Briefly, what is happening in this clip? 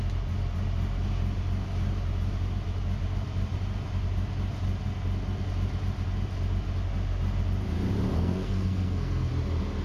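Panhard Dyna Junior's air-cooled flat-twin engine running steadily.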